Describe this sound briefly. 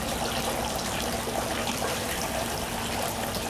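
Steady, even background noise with a constant low hum, and a few faint clicks.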